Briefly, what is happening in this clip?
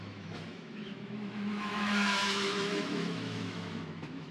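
GT3 race cars, Mercedes-AMG GT3s among them, passing at speed in two bunches.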